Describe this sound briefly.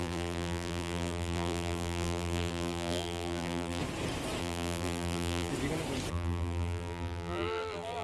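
Heavy rain pours down steadily.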